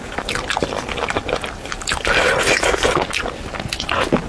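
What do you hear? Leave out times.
Mouth sounds of eating spicy chicken feet: wet biting and chewing, with many short sharp clicks and small crunches as the skin and cartilage are bitten off the bones.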